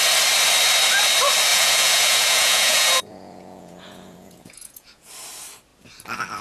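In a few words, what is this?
hair dryer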